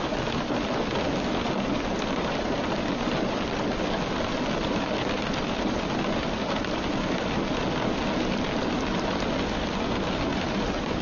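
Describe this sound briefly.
Steady, faint rain falling: an even hiss of rain with scattered small drop taps.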